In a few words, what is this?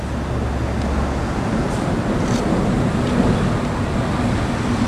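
vehicle engine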